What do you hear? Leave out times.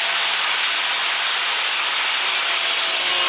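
Angle grinder with a thin cut-off disc cutting through steel square tubing: a continuous hissing screech with a wavering whine.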